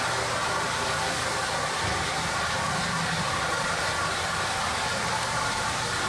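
Rotary floor buffer running with a steady, even whir as its white pad spins over hardwood freshly coated with hard wax oil, buffing the excess oil off.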